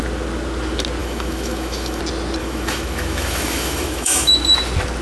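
A three-phase induction motor, wired for 208 V, runs on 115 V from a homemade IGBT inverter drive with a low steady hum. There are a few faint ticks, and a sharp click about four seconds in is followed by a brief high whine.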